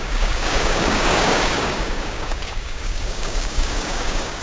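Sea waves washing against the shore, one surge swelling about a second in, with wind buffeting the microphone as a steady low rumble.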